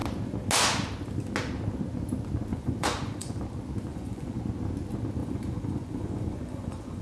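Split wood logs burning in an open fireplace, crackling over a low steady rustle of flame. A sharp loud pop comes about half a second in, a smaller one just after, and another pop about three seconds in.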